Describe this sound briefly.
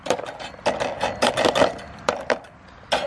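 A thin skin of ice on a frozen plastic livestock water trough being broken up with a hand tool.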